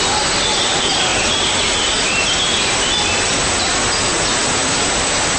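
Steady outdoor background hiss with faint, short bird chirps scattered through the first half.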